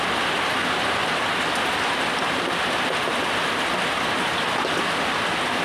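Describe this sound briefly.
Steady rain hiss, with a few sharp clicks and taps from small metal throttle-sensor parts being handled and unscrewed.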